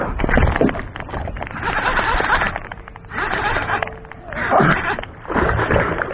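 A hooked traíra splashing and thrashing at the water surface as it is played and reeled in beside a kayak. The sound comes in repeated bursts of about a second each, with two sharp knocks, the louder one about half a second in.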